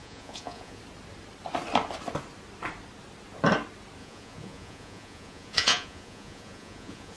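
Scattered clicks and light knocks of small plastic clothing name stamps being handled on a tabletop, a cap pulled off and parts set down. The loudest knock comes about three and a half seconds in, with a quick double click about two seconds later.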